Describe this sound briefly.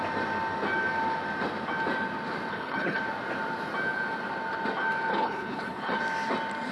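Passenger coaches behind a GM GT-22CW-2 diesel locomotive rolling past as the train pulls out of the station, their wheels clacking over rail joints.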